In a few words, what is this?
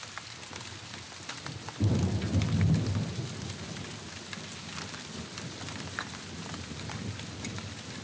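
rain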